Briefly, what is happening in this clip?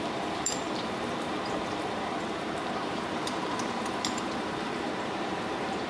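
Steady hiss and hum throughout.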